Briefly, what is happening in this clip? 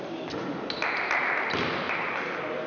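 Indistinct voices of players and officials echoing in a large, mostly empty gymnasium.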